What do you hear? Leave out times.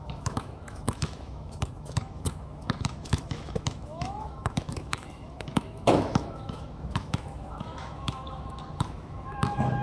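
Basketballs bouncing on an outdoor hard court: a frequent patter of dribbles and bounces, with a few louder thuds as shots hit the rim, over a steady low rumble.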